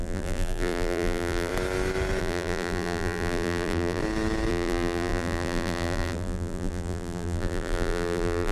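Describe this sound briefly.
Yamaha F1ZR's single-cylinder two-stroke engine pulling hard under way, its pitch climbing through each gear. Between pulls the throttle shuts off for a moment, several times.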